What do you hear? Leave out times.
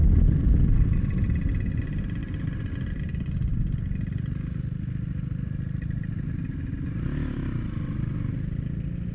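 Dirt bike engine running while riding on sand trails, mostly at a steady throttle.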